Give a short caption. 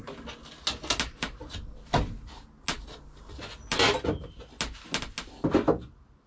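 Plywood panel being pushed and knocked into place against the inside of a van's side wall: a run of irregular wooden knocks and bumps.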